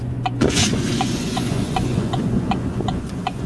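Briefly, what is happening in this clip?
Road and engine rumble of a car driving, heard inside the cabin.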